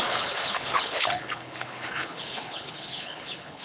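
Small birds chirping: many short, quick calls scattered throughout, faint against a quiet outdoor background.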